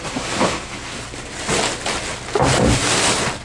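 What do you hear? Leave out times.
Thin plastic shopping bag rustling and crinkling as it is handled and opened.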